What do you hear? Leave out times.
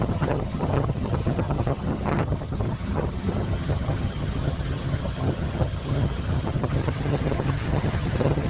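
Motorboat engine running under way, drowned in heavy wind buffeting on the microphone, with water splashing and slapping against the hull.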